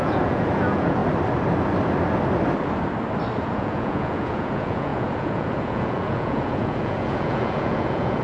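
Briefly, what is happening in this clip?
Steady city traffic noise, an even wash of sound with no distinct events standing out.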